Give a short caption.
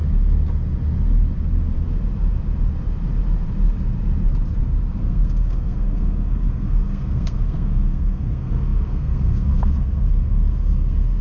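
BMW X5 being driven: a steady low rumble of engine and road noise.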